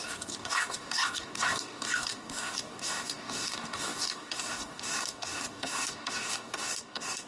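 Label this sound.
rubbing paper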